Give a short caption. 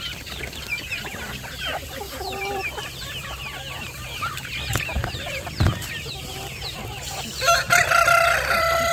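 A flock of chickens clucking and chattering.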